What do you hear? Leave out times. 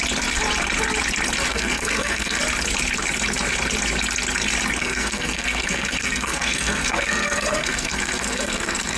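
Steady splashing of a thin stream of water pouring from a clay pot into a shallow pebble-lined pond tub: the small waterfall fed by a solar-powered water pump.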